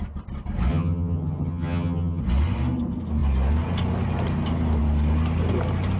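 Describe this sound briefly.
1967 Mercury pickup's engine working under load as the truck drags a log on a rope, its pitch rising and falling as it is revved up and eased off again and again, with a few knocks.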